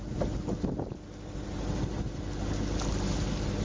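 Wind noise on the microphone over sea noise and a steady low hum aboard a fishing boat, dipping about a second in and then slowly building.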